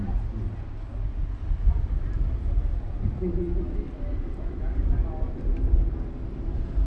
berlin, bürknerstraße: eckkneipe - the city, the country & me: pub
senior dancing at an old school pub
the city, the country & me: may 2008
21 August 2008